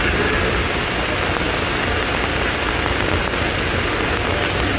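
Steady hiss with a few faint clicks, with no speech.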